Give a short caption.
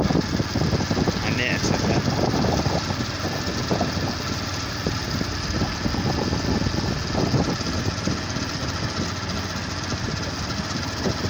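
Motor scooter engine and road noise while riding along at steady speed, mixed with rushing air on the microphone.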